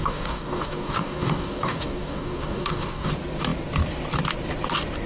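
Screwdriver turning a rusted, stuck screw in a steam iron's housing: faint, irregular small clicks and ticks as the screw resists.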